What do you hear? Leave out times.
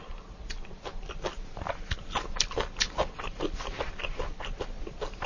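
Close-miked eating sounds: chewing, with many quick wet mouth clicks and crunches.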